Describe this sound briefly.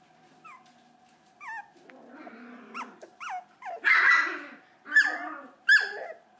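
Miniature schnauzer puppy whining and yelping in short, high-pitched cries that slide down in pitch.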